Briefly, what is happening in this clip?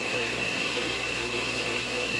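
HyperTough portable tire inflator switched on and running steadily while pumping up a car tire, loud, with a steady pitched hum.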